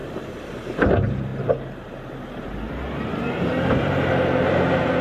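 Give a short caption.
Volvo wheel loader's diesel engine running.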